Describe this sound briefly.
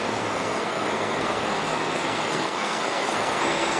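A coach bus's diesel engine running close by, growing louder as the bus pulls away.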